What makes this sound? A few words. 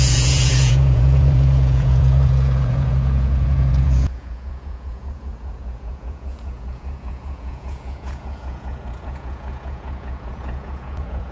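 semi truck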